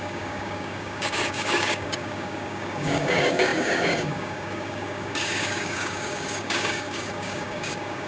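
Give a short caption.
Wood lathe running with a steady motor hum while a hand-held turning chisel shaves the spinning jackfruit-wood vase blank. The cutting comes as a scraping, rasping noise in several bursts between quieter spells.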